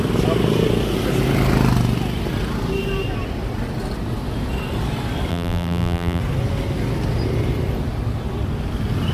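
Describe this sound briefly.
Street traffic heard from inside a moving car: a steady engine and road rumble with motorcycles and cars passing, and indistinct voices.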